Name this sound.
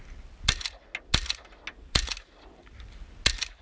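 shotgun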